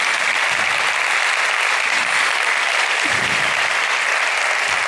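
A large audience applauding, a steady round of clapping.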